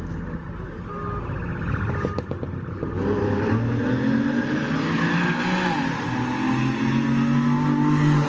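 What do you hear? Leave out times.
Camaro and Challenger engines accelerating hard.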